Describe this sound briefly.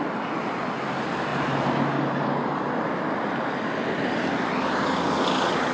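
Steady city road traffic noise.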